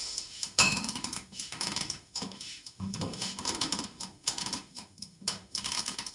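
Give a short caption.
A gas cooker's mechanical timer knob being turned to set the oven timer, giving a run of small irregular clicks.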